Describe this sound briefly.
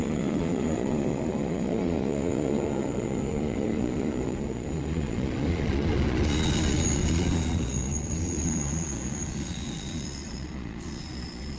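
Diesel-hauled passenger train of Class 37 and Class 50 locomotives passing close by. It builds to a loud peak as the locomotive goes by and swells again later as the coaches roll past.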